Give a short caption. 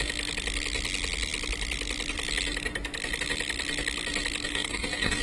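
Small outboard motor running steadily, a fast, even clatter over a constant low hum.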